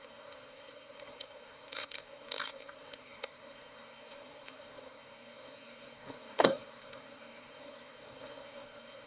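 Hand tools on an outboard's metal casing: light metallic clicks from a socket and extension being worked on the screws, two short bursts of clicking about two and two and a half seconds in, and one sharp knock about six and a half seconds in.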